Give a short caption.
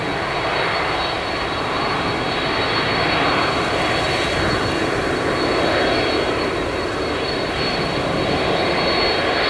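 Boeing 747-400F freighter's four jet engines running at taxi power.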